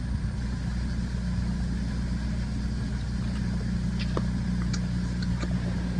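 Steady low electrical-sounding hum, with a few faint light clicks and ticks in the second half.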